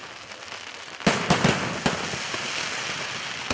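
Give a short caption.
Aerial fireworks display.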